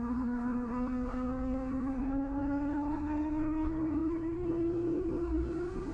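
Honda CBR 250 sport bike with an open (brong) exhaust accelerating hard in fourth gear. Its engine note climbs steadily in pitch, then levels off near the end, over wind and road rumble.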